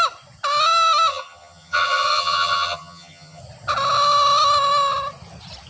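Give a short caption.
Male green junglefowl calling.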